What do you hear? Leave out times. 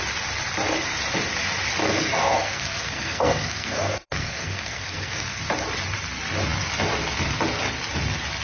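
Stuffed small brinjals and sliced onions sizzling in oil in a nonstick pan while a wooden spatula stirs them, with repeated scrapes of the spatula against the pan over the steady hiss.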